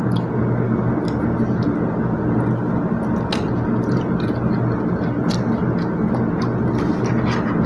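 A person chewing and biting food, with scattered small clicks, over a steady background hum.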